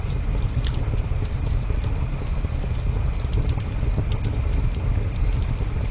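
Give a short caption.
Hearth fire crackling, with sharp irregular pops and snaps, over a steady low rumble. High crickets chirp steadily and faintly.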